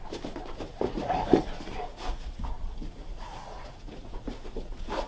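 Dogs playing and scuffling: many short clicks and taps, with a few brief dog whines.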